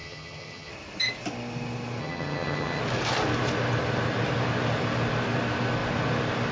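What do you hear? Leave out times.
A microwave oven gives a short keypad beep and starts running with a steady hum.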